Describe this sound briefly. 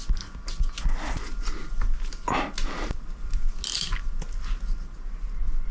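Hand handling noise as Kapton-taped copper field windings are pushed and fitted into a steel electric motor housing: rubbing and scraping in several stretches, with a few sharp clicks of metal against metal.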